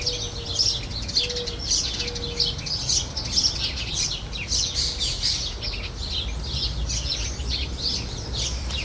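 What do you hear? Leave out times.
Many small songbirds chirping and twittering almost without pause, short high notes crowding over one another, over a steady low rumble.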